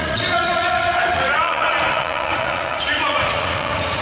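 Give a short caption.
Basketball game on a hardwood gym court: the ball bouncing as players dribble, with voices of players and coaches calling out, echoing in the large hall.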